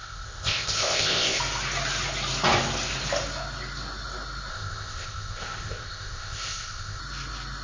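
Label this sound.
water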